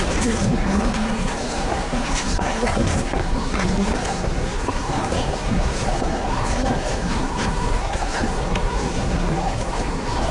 hokokuji temple, bamboo forest, kamakura, japan - diving through deep greenish blue